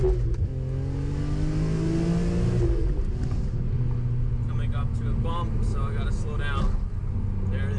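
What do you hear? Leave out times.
BMW E46 M3's S54 straight-six, with catless headers and an aftermarket muffler, heard from inside the cabin accelerating hard through the six-speed manual.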